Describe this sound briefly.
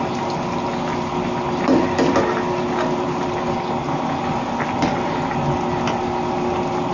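A ladle knocking and clinking against the metal cooking pot now and then, about eight short strikes, while tomatoes are lifted out of simmering broth. A faint steady hum runs underneath.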